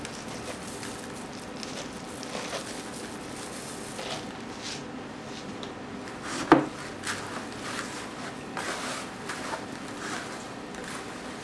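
Gloved hand mixing wet fish chum with breadcrumbs and oatmeal in a plastic bucket: wet squishing and scraping over a steady hum, with one sharp knock about six and a half seconds in.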